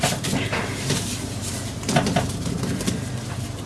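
Sticky yeast bread dough being kneaded by plastic-gloved hands on a floured worktop: an uneven run of soft pushes and slaps as the dough is pressed and turned.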